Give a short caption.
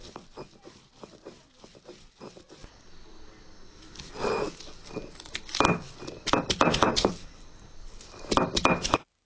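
Stone roller being rolled and pushed back and forth over a flat stone grinding slab (ammikallu), crushing grated coconut, shallots and spices into a coarse paste.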